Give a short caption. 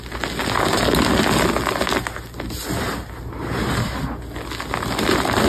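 Hands crushing and crumbling soft pasted gym chalk blocks: dry crunching and crackling.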